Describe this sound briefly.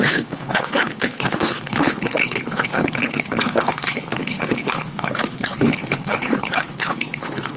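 Close-miked wet chewing and lip smacking on a mouthful of cheesy lasagna, a dense, uneven run of sticky mouth clicks and smacks.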